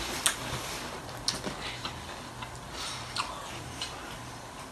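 A sharp knock right at the start, then a few faint, scattered clicks and ticks.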